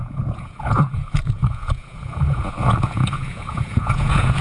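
Seawater sloshing and splashing against a camera held right at the ocean surface: a dense low rumble with scattered sharp splashes, growing louder toward the end.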